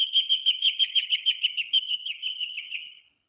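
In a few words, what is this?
cockatiel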